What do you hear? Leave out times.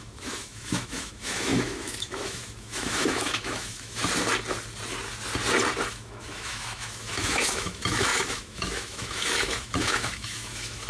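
Hands kneading, squeezing and pressing crumbly, textured slime, which gives a dense run of small crackling pops and squishes.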